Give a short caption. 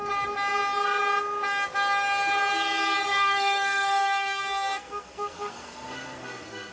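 Car horns honking.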